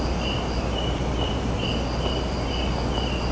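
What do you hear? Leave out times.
Night insects.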